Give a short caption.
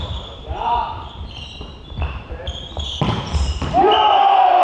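Volleyball play in a large echoing sports hall: sharp slaps of the ball being struck and hitting the floor, spread through the rally, among the players' shouted calls.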